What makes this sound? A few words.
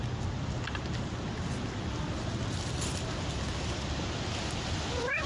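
cat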